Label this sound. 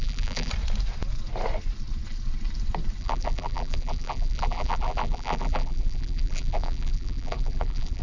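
cutlery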